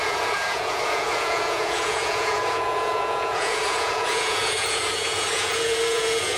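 Electric motors and gearboxes of an RC excavator and RC wheel loader whining as they are driven. Several whining tones start, stop and shift in pitch as different functions are worked, over a constant lower hum.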